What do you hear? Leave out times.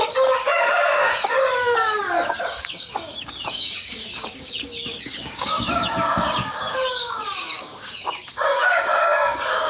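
Aseel roosters crowing again and again.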